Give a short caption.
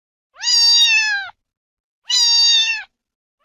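Domestic cat meowing: two faint meows over a steady rushing background noise.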